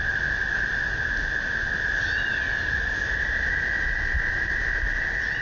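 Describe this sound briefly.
A chorus of frogs calling together from a marsh, merging into one continuous, steady high trill.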